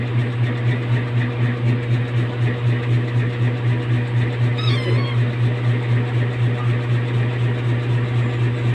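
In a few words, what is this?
cat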